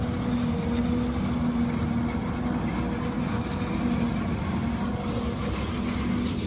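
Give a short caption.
Self-propelled forage harvester chopping standing corn for silage, with a semi truck running alongside under its spout.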